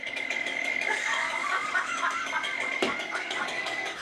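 A chainsaw running, heard through a phone's small speaker, with voices in the recording and a sharp knock about three seconds in.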